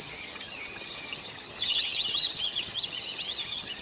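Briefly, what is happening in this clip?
Several songbirds singing at once.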